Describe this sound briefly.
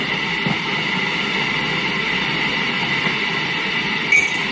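Dishes and utensils clinking and knocking now and then as they are handled on a kitchen counter, a dozen or so separate knocks spread through, over a steady background hum.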